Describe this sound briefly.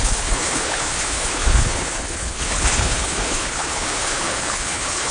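Small bay waves lapping and washing up onto a sandy, rocky beach, in slow rising and falling washes.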